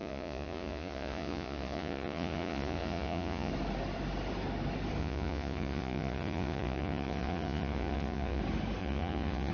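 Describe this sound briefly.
Stockholm metro C14 car accelerating away from a station, heard from inside the car. The traction motors' whine rises steadily in pitch while the wheel-on-rail running noise builds into a loud, deep rumble as speed increases.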